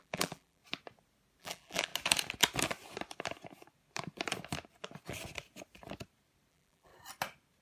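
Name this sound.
plastic packaging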